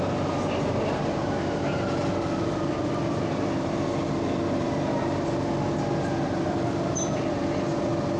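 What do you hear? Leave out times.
Metro train running on the rails with a steady rumble, and a motor whine that falls slowly in pitch as the train slows for a station.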